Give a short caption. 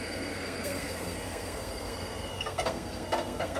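Diesel-hauled freight train of empty timber wagons rolling along the track: a steady rumble.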